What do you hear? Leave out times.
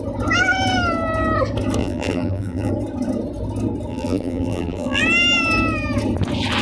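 A malnourished stray black-and-white cat meowing to beg for food.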